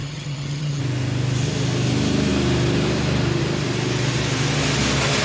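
A motor vehicle's engine hum growing steadily louder as it approaches, loudest near the end with a rising hiss.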